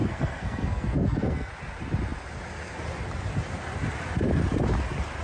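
Wind buffeting a phone microphone: an uneven low rumble that swells in gusts.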